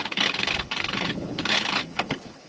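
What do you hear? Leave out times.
Wind buffeting the microphone on a sailboat's deck, with the partly hoisted, loose mainsail flapping and clattering in irregular knocks.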